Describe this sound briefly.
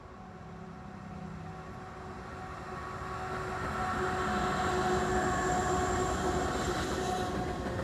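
CN freight train passing.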